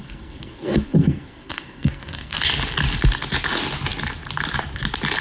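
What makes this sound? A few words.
card pack wrapper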